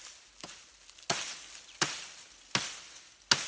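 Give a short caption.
A knife chopping at a thin woody stem.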